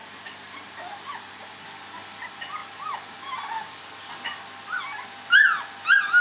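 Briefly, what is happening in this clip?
Three-week-old Dalmatian puppies whimpering in many short, high, falling squeaks.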